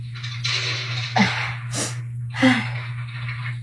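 A person breathing close to the microphone in soft swells, with a brief sharp noise a little after one and a half seconds in, over a steady low hum.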